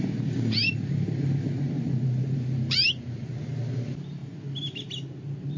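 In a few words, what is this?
canary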